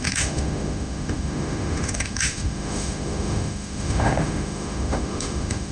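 Hair-cutting scissors snipping through a strand of hair: two sharp snips about two seconds apart, then a fainter one near the end.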